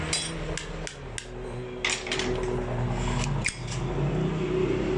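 Sharp metal clicks and clinks of hand tools and small steel parts on a diesel fuel injection pump being dismantled, about seven separate ticks, the loudest about two-thirds of the way through, over a steady low hum.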